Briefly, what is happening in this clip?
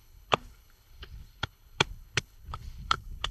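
A knife batoned and a small hatchet chopping into a stick of green European hornbeam laid on a wooden board.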